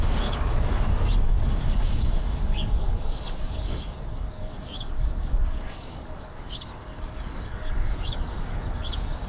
Ditmars Steinway, Queens, NY, USA - Birds In Trees With A Hilltop View of Laguardia Airport
Birds In Trees With A Hilltop View of Laguardia Airport